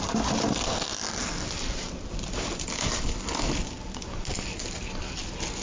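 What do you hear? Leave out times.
Plastic cling wrap being pulled and stretched over a stainless steel mixing bowl, crinkling with irregular crackles throughout.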